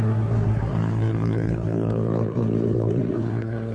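Bow-mounted electric trolling motor running steadily, an even hum.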